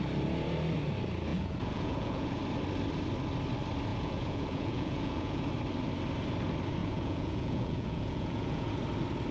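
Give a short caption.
Motorcycle engine running as the bike is ridden, its note rising and falling a few times with changes of speed.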